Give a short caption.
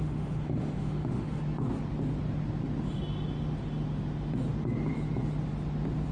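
Handwriting on a board: faint, irregular taps and scratches of the writing tip as words are written, over a steady low hum.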